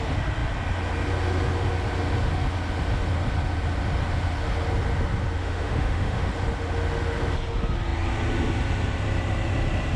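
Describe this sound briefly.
KTM 790 Adventure's parallel-twin engine running under way.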